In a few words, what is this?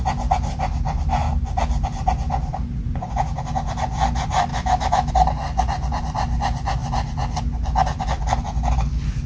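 chalk pencil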